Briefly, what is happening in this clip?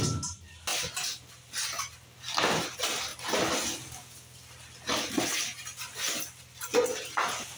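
Cardboard packaging and plastic wrap being pulled off and handled: irregular rustling, scraping and crinkling at uneven intervals, over a faint steady low hum.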